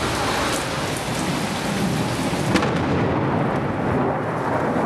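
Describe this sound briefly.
Thunderstorm: steady heavy rain with thunder rumbling.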